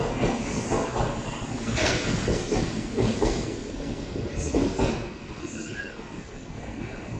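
Kintetsu limited express train pulling out past the platform, its wheels clacking over the rail joints as the cars pass close by. The noise drops off about halfway through as the train draws away.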